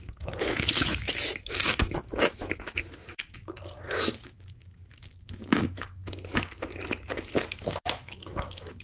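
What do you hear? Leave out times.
Close-miked crunching and chewing of crispy fried chicken coated in cheese sauce: irregular crackly bites and chews throughout, over a steady low hum.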